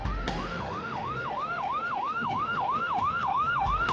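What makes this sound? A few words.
police siren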